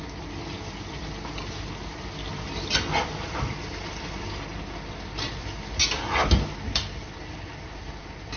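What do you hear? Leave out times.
Meat and vegetables with freshly added cabbage frying in a pan: a steady sizzle.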